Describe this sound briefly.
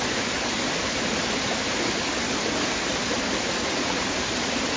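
Mountain stream rushing over rocks in a steady, loud flow of white water. The stream is running high, swollen by days of typhoon rain.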